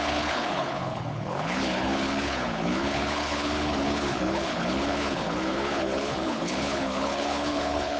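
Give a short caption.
Engine of an unlimited-class side-by-side race buggy revving hard.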